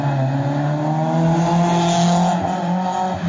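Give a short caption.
Rally car engine revving hard through the gears as it races past and pulls away.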